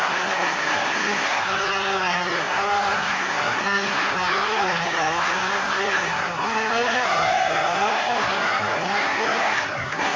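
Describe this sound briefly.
Car tyres squealing and skidding under a running engine, as in a stunt car spinning its wheels.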